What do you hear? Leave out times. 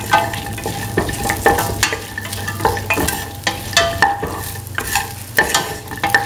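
Okra, shallots and ginger being sautéed in oil in a stainless steel pan: a spatula scrapes and knocks irregularly against the metal as the vegetables are stirred, over the sizzle of the hot oil.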